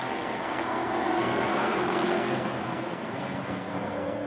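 A pack of Pro Truck race trucks running at speed on the oval, several engines at once, loudest about two seconds in as the field goes by.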